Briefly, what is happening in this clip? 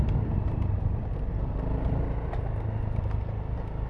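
Dirt bike engine running while the bike rides a rough dirt trail, under a heavy low rumble on the helmet camera's microphone. The engine note swells and dips several times with the throttle.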